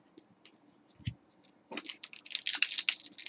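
A stack of trading cards being thumbed and slid through the hands: a few faint clicks at first, then from about halfway in a rapid run of crisp card flicks and rubs.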